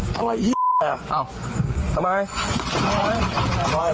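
A brief censor bleep, one steady beep lasting about a quarter second, comes about a second in; all other sound is blanked under it, cutting out a word of a man's speech.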